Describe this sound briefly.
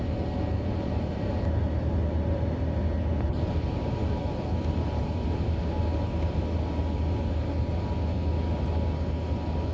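Steady in-flight cabin noise of an Airbus A380: the engines' drone and rushing airflow, with a strong low hum and a few steady tones running evenly throughout.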